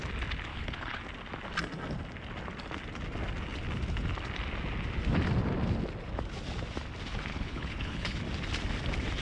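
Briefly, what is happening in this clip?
Mountain bike rolling fast down a rough trail: wind rushing over the camera microphone and tyres rumbling on the ground. Sharp clicks and rattles come from the bike, with a few louder surges.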